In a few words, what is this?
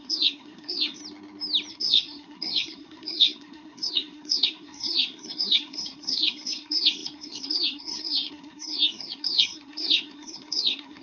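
chick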